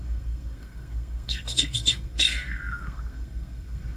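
A woman whispering "toot toot toot toot" softly under her breath: a quick run of short syllables about one and a half seconds in, then a sound that falls in pitch.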